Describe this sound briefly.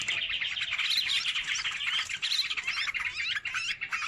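Noisy flock of yellow-vented bulbuls calling: many overlapping chattering calls run on without a break. This is the kind of busy bulbul chorus played as a lure call to draw wild bulbuls in.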